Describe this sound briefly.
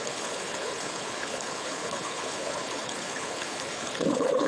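Underwater, a faint steady hiss.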